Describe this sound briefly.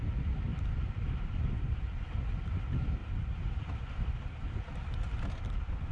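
Wind buffeting a GoPro microphone while moving at speed: a steady, loud rush with a heavy low rumble, over a faint constant hum from the bike's tyres and drivetrain on the road.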